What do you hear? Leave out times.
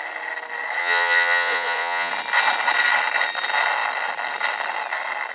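Small electric motor of an RC foam plane whining over a steady hiss.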